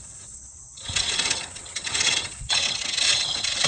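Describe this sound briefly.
Manual chain hoists rattling and clicking as their chains are pulled to lower a large cedar log.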